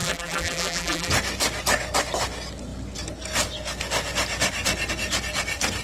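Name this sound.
concrete screeding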